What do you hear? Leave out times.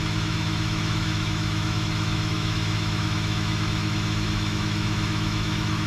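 Searey LSX amphibian's engine and pusher propeller droning steadily in cruise flight, heard from inside the cockpit along with the rush of wind. The pitch and level hold even throughout.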